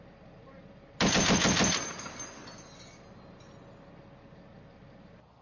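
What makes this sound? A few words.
machine gun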